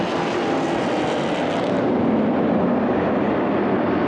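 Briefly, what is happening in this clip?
Engines of several dirt-track racing pickup trucks running hard as they circle the track: a continuous loud din of engines.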